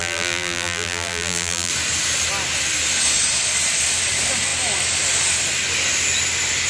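Steady industrial noise of a ship being fitted out: a constant low hum under a loud hiss, with faint distant voices. The hiss grows brighter about a second in.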